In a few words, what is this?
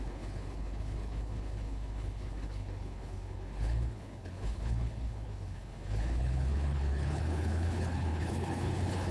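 bulldozer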